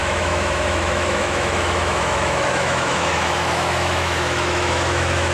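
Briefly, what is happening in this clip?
Lamborghini Aventador LP700-4's V12 engine idling steadily, with no revving.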